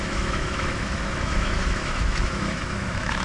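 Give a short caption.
Dirt bike engine running as it is ridden, its pitch rising and falling with the throttle and gear changes.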